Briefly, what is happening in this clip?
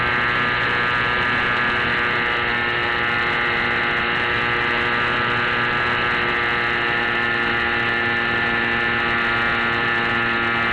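HobbyZone Champ RC plane's small electric motor and propeller running with a steady, loud buzz, heard up close through the onboard keychain camera, the pitch shifting only slightly with throttle.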